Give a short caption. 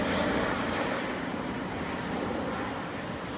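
Jet engine noise from a Southwest Airlines Boeing 737 arriving low overhead with its landing gear down.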